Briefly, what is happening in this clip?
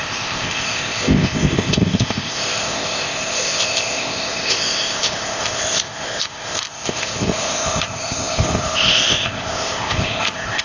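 An aircraft engine runs steadily with a constant whine over outdoor noise. Voices and handling clicks come and go.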